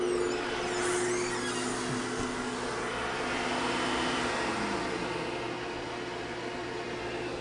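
A shop vacuum and a CNC trim router run steadily together, with some scraping and rattling from the enclosure door early on. About three and a half to four and a half seconds in, the router is switched off and its whine falls in pitch as it spins down, while the vacuum keeps running.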